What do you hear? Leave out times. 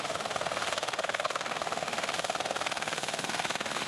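Eurocopter AS350 single-turbine helicopter with a three-blade main rotor, running steadily as it comes down into a low hover and sets down on its skids. Gusty wind buffets the microphone.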